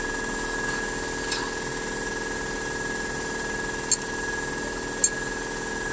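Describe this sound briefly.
Steady mechanical hum with several fixed pitches, and a few sharp metallic clicks and taps from hand work on a diesel injection pump as it is fitted to the engine.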